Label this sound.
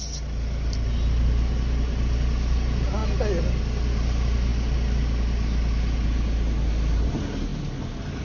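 vehicle engine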